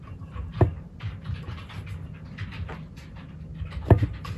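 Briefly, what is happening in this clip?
A cat's paw knocking and scraping against a metal bowl-shaped lamp shade.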